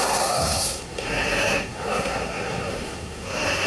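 A person breathing close to the microphone: about four noisy, hissy breaths of roughly a second each.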